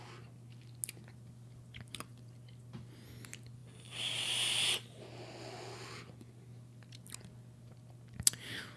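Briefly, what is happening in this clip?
A vape being hit: a soft hissing rush of air as a long draw is pulled through a rebuildable dripping atomizer.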